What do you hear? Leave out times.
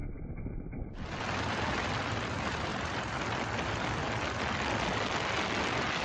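Wind rushing over the microphone of a motorcycle riding at highway speed, mixed with motorcycle engine and road noise.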